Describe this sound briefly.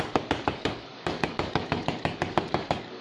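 A fork docking flattened pizza dough rounds.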